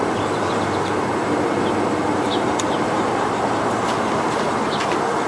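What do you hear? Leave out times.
Two German shorthaired pointers tugging at a Kong toy between them.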